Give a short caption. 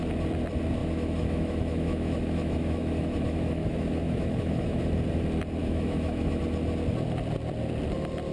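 Go-kart engine running hard beneath the driver through a lap.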